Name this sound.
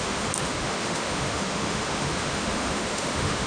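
campfire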